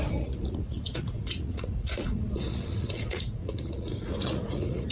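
A person chewing a mouthful of food, with scattered wet mouth clicks and smacks; the loudest pair comes about two seconds in.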